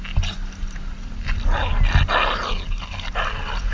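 A dog close to the microphone, breathing hard in rough bursts as it runs up carrying a stick, with a couple of low thumps.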